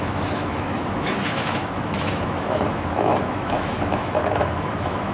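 A page of a large art book turned by hand: paper rustling and swishing, then a few louder soft flaps between about two and a half and four and a half seconds in as the page comes down.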